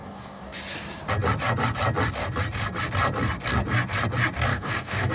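Coarse-toothed hand saw cutting through a 2x4 board, starting about a second in with quick, even back-and-forth strokes.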